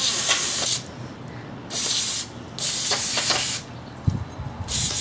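Aerosol can of gun scrubber degreaser sprayed hard through its thin extension straw onto a pistol slide, a loud hiss in four bursts of about half a second to a second each, with short quiet gaps between.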